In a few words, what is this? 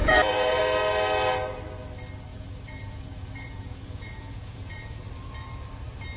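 train horn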